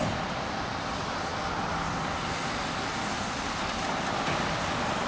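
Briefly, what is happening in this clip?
2006 E-One Typhoon fire engine's diesel engine idling steadily.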